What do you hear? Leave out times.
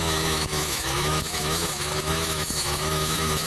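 Backpack brush cutter with a Honda GX four-stroke engine running at high speed while its blade cuts through thick overgrown brush. The engine pitch keeps dipping and recovering as the blade takes the load.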